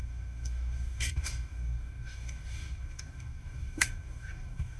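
A few light clicks and taps as a router circuit board and multimeter test probes are handled and the board is set down on the bench, the sharpest about four seconds in. A low steady hum runs underneath.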